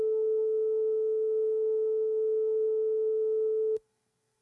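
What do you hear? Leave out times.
Line-up reference tone accompanying colour bars at the head of a videotape.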